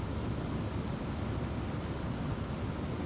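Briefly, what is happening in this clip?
Steady rushing background noise, even throughout, with no distinct knocks or clicks.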